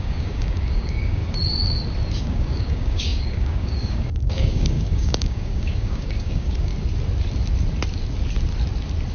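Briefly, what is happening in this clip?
Steady rain with scattered sharp drip and patter clicks.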